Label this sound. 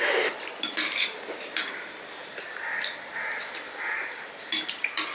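spoon and bowl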